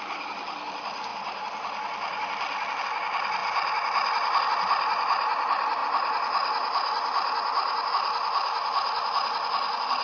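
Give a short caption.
HO scale model of a Union Pacific 4-6-6-4 Challenger steam locomotive running along the track with its DCC sound decoder playing steam locomotive sounds.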